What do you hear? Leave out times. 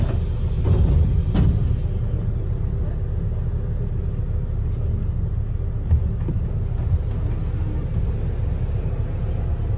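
Interior running noise of a New Routemaster hybrid double-decker bus heard from the upper deck: a steady low drone from the driveline and road.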